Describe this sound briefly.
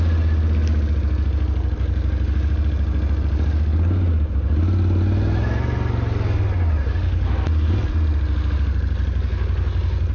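Can-Am Renegade 850 XXC quad's Rotax V-twin engine running while riding on a dirt trail, its pitch rising and falling again and again as the throttle is opened and eased off.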